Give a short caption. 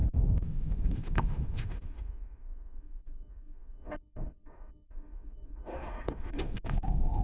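Wind rumbling on the microphone, cut through by sharp knocks of a basketball bouncing on asphalt.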